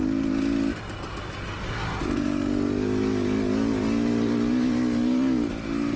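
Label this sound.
dirt bike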